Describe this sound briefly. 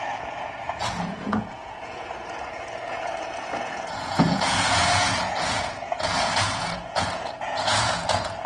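Electric RC model tank running on the bench with an IBU 2 control board.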